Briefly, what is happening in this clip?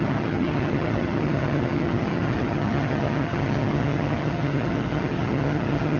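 Steady, loud machinery drone that holds the same level throughout, deepest in its low and low-middle range.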